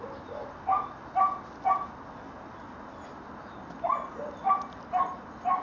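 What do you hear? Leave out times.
Dog barking.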